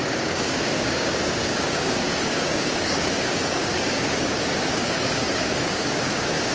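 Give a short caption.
Heavy rain pouring steadily on foliage and ground, a dense even hiss.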